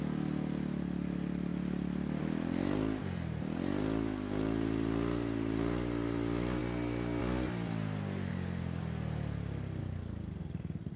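Yamaha Cygnus X 125 scooter's single-cylinder four-stroke engine, running through its exhaust pipe with the silencer fitted. It runs steadily, is revved in several throttle blips from about three and a half to seven and a half seconds in, then drops back to a slow, evenly pulsing idle near the end.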